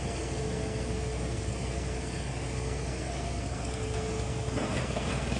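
A truck-mounted borewell drilling rig's engine running steadily with a low hum. A steady high whine sits over it until near the end, when a brief rush of noise comes in.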